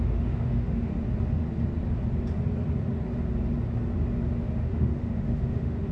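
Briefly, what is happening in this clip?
Volvo B8RLEA articulated bus's Volvo D8K six-cylinder diesel engine running as the bus drives along, heard from inside the passenger cabin. It makes a steady low drone with a fainter wavering tone above it.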